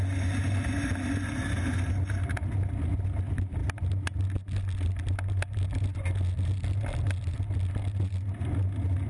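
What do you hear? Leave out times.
Loud, steady low rumble of wind and road vibration picked up by a seat-post-mounted GoPro Hero 2 in its housing on a bicycle riding over a wet road.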